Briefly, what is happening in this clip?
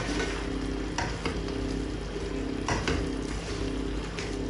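Food sizzling in a frying pan as it is stirred, with a utensil knocking against the pan several times.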